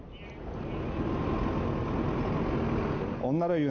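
Steady outdoor vehicle noise, a rumbling hiss with no clear tone, building up over the first second. A voice begins speaking near the end.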